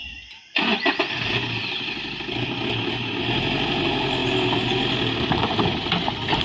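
Pickup truck engine running under load as the truck climbs over a fallen tree trunk on a dirt road. The engine starts suddenly about half a second in, and there is a heavy thump near the end.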